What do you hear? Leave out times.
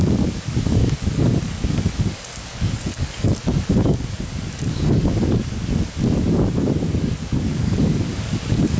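A nylon fishing net rustling and dragging on mud as it is handled by hand, over an uneven low rumble that swells and fades throughout.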